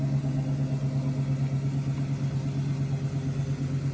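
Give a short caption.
Chevy 305 small-block V8 idling steadily through dual Flowmaster two-chamber mufflers.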